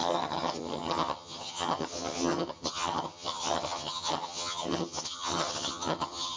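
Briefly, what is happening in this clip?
Freezer frost being bitten and chewed, a dense crackling crunch that runs on without a break, mixed with a gloved hand scraping through a tray of loose frost.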